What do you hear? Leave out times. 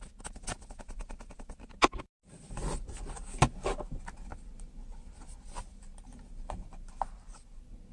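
Handling noise from a small clear plastic project box: scattered clicks, taps and short scrapes of plastic as it is turned over and set down.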